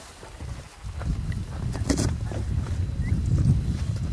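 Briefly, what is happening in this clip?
Wind buffeting the microphone.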